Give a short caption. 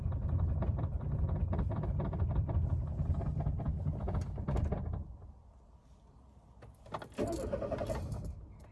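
Peugeot 205's warm 1.0-litre carburetted petrol engine being cranked on the starter with full choke, in repeated attempts: two short cranks.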